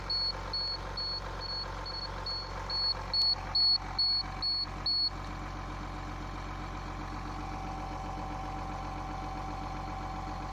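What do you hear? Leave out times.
School bus engine idling steadily.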